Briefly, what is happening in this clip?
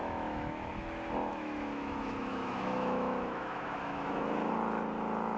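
A Ford Mustang's engine heard from inside the cabin while driven hard on a race track. Its note climbs and falls again and again, with several sudden drops in pitch.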